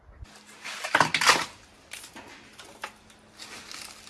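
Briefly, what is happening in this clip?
Dry branches being pulled from a woodpile and gathered up by hand.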